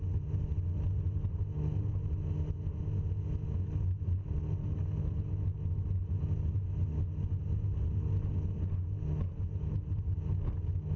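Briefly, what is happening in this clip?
A powerboat's engine running at a steady cruising speed, a low drone that stays level throughout, with water and wind rushing past the boat.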